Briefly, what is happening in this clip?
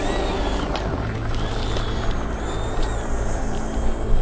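RC model jet's engine whining while the plane taxis.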